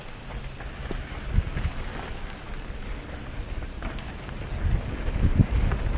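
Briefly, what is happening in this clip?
Wind buffeting the microphone of a downhill mountain bike, with the tyres rolling over a dirt trail and the bike knocking and rattling over bumps.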